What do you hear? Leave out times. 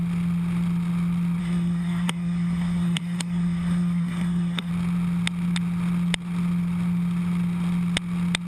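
Suzuki Hayabusa's inline-four engine running at a steady cruising speed, a constant even drone with no revving, mixed with rushing air.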